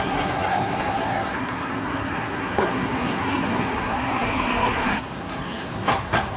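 Steady street-traffic rumble that drops away suddenly about four and a half seconds in, followed near the end by a few short scrapes and taps of a metal spatula on a jianbing griddle.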